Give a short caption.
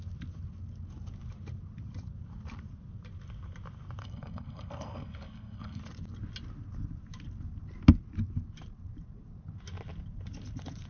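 RC rock crawler's electric drivetrain running at crawling speed, with tyres and aluminium chassis clicking and scraping over rock.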